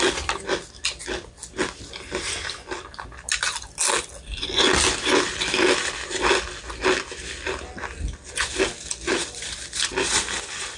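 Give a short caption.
Close-up chewing of crunchy jalapeño chips.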